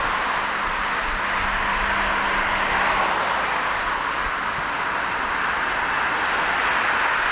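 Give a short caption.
F-15 fighter's twin turbofan engines on landing approach: a steady jet rush.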